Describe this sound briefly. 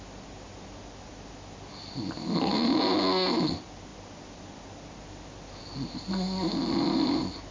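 Steady, regular snoring.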